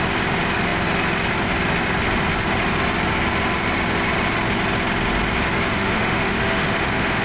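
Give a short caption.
Heavy diesel machinery engine running at a steady, unchanging speed, with a constant hum and no revving.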